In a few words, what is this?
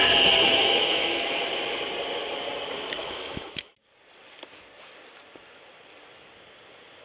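electric train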